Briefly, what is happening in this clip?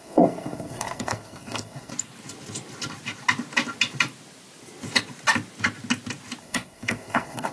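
Cotton swab scrubbing a circuit board around leaky electrolytic capacitors, wiping off the leaked electrolyte residue in quick, rapid scraping strokes that come in several runs.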